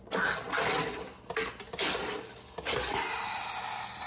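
Drinkmate water carbonator pressed three times, each press sending a burst of CO2 gas from a 20 lb tank into the water bottle. About three seconds in, a loud high hiss starts and slowly fades as the excess pressure vents, the sign that the bottle is already fully carbonated after only three presses on a full tank.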